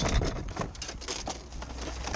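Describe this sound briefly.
Hands rummaging through a bin of plastic packaging and cardboard: plastic bags and wrappers crinkling and rustling, with many small clicks and clatters as items knock together.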